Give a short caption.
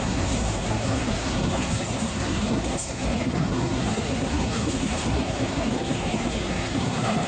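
Pakistan Railways express passenger coaches passing close by at speed, a loud steady rumble with the wheels clattering over rail joints.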